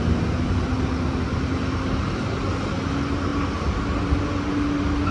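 Double-deck Tangara electric train pulling away from the platform and running off into the distance: a steady low rumble, with a faint hum that climbs slightly in pitch as it gathers speed.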